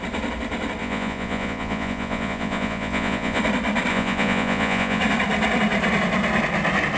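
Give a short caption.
Narrow-gauge Orenstein & Koppel steam locomotive running light on a test run. Its working sound grows steadily louder as it approaches.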